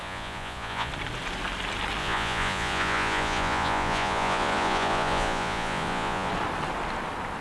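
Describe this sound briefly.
Cars driving past on a town street.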